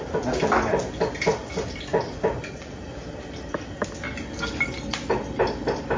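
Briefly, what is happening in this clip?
Stir-frying in a wok: stirring strokes clink and scrape against the pan again and again.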